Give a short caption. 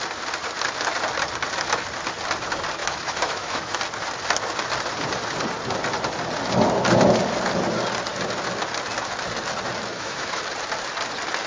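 Steady rain falling, with many small drops ticking throughout.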